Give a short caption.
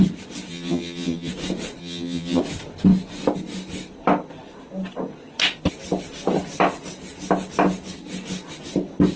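Hands working baklava dough on a board: irregular soft knocks and rubbing.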